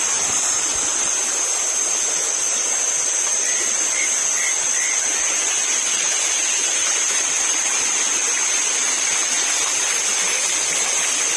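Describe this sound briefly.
Shallow stream running over stones.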